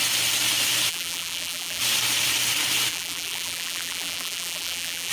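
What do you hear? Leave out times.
Chicken pan-searing on the stove, giving a steady, even sizzle.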